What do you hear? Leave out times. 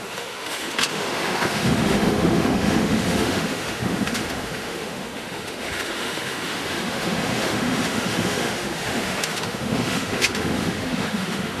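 Wind buffeting the microphone over the rush of sea water along a small sailing yacht's hull, swelling and easing with the waves.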